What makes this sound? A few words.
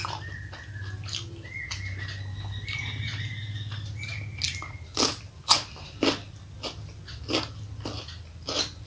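chewing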